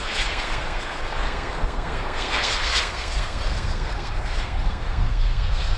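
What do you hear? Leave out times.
Turbine engine of a radio-controlled model jet flying fast passes, its whine swelling and fading several times as it comes by, with a high whistle that glides in pitch. Wind rumbles on the microphone underneath.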